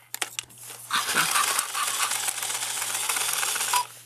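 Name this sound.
robot dog toy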